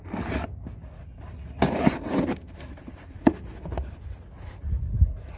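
Cardboard shipping box being handled and opened: short bursts of cardboard rubbing and scraping, with one sharp click a little past halfway.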